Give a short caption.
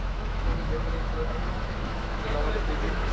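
A boat's inboard engine running with a steady low drone, heard from inside the lower cabin.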